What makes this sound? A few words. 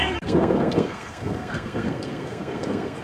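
voices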